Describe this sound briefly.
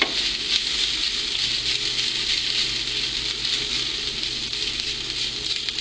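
Sliced bitter gourd sizzling steadily as it fries in hot olive oil in a stainless steel frying pan, while a wooden spatula stirs it.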